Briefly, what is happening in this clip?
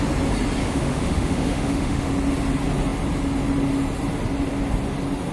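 Electric MEMU multiple-unit train running past the platform as it pulls out of the station.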